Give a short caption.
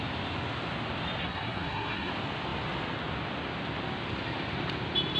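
Steady road traffic noise from cars, jeepneys, vans and motorcycles on a busy road.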